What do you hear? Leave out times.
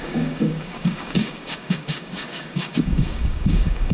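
Yellow Labrador panting and snuffling around a rubber toy held in its mouth.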